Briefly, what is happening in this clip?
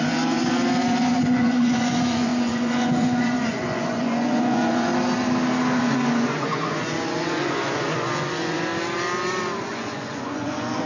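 Several Rotax Max 125 cc two-stroke kart engines racing, their pitch climbing and dropping through the corners and holding high on the straights, with several karts overlapping as they pass.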